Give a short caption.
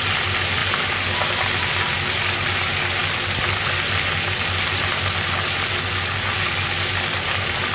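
Food deep-frying in a frying pan of hot oil, a steady sizzling and bubbling, with a few short knocks now and then.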